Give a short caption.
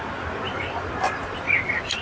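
Birds chirping: short high calls scattered through, over a faint steady low rumble.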